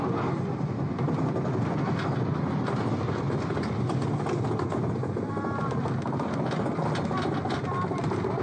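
Rail vehicle running on its track: a steady rumble with frequent rattles and clicks from the wheels and carriage.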